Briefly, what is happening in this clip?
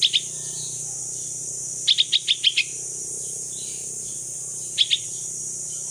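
Yellow-vented bulbul fledgling calling for its parent.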